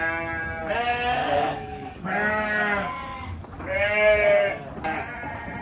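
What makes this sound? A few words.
voice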